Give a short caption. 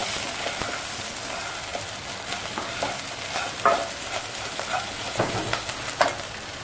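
Soaked Dehradun rice sizzling as it fries in oil and ghee in a nonstick pot, stirred and turned with a wooden spatula.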